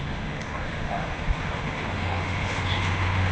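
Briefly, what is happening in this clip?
Birds chirping faintly in short, scattered calls over a soft hiss that slowly grows louder.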